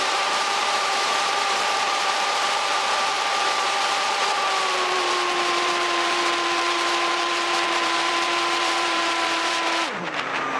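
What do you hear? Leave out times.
Onboard sound of a 480 mm RC flying wing's electric motor and propeller: a steady high whine with even overtones over rushing wind.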